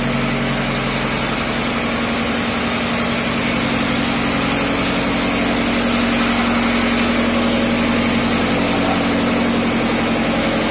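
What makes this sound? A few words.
ship engine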